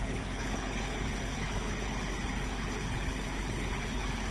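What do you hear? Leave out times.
Mobile crane's diesel engine running steadily as it hoists a load.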